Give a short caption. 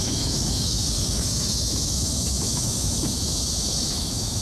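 A steady high-pitched chorus of insects chirring.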